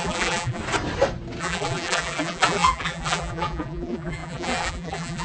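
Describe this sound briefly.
Latex twisting balloons squeaking and rubbing against each other and the hands as they are twisted and locked into a sea turtle shape, with irregular short squeaks throughout.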